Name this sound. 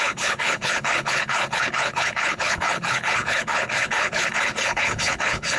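hand file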